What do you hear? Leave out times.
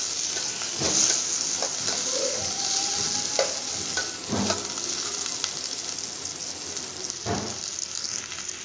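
Tomato, garlic and curry leaves sizzling in hot oil in a stainless steel pot, a steady frying hiss, while a steel ladle stirs and scrapes against the pot with a few sharp clinks. The tomato is being sautéed until its raw smell goes.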